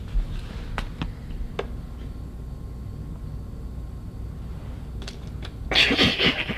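A plastic water bottle being handled, giving a few sharp crackling clicks over a low steady room rumble. A louder rush of noise comes in about five and a half seconds in.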